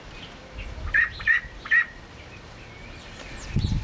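Three short, high-pitched peeping calls from young ducks a little over a month old, a bit over a second in, with faint chirping of small birds in the background.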